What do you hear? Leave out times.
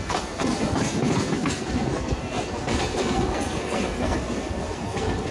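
Mumbai suburban local train (electric multiple unit) running along the track, its wheels clacking over rail joints over a steady rumble.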